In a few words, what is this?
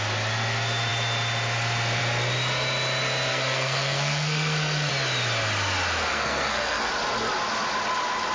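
car engine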